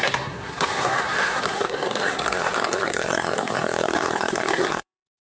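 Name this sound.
skateboard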